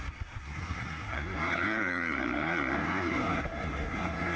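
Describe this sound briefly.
Single-cylinder four-stroke engine of a 2013 Kawasaki KX250F motocross bike, heard from a camera on the bike, revving up and falling back over and over as it is ridden hard, with a heavy low wind rumble on the microphone.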